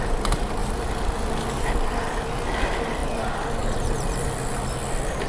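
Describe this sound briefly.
Wind and road noise heard from a moving bicycle.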